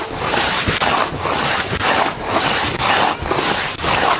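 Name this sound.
snowboard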